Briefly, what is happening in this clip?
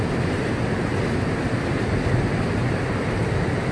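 Steady rush of fast white water over the rapids and falls of the Elbow River, an even roar that does not let up.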